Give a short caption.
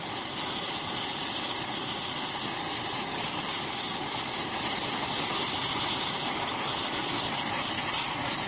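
A few light clinks of metal bars in a ceramic crucible.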